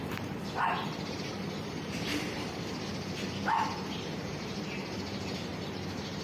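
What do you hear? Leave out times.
A dog barking.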